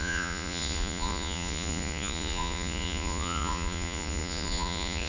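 Small birds chirping in the background: short rising calls about once a second over a steady low outdoor hum.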